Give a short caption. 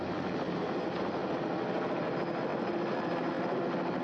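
Helicopter hovering, its rotor and engine running loudly and steadily.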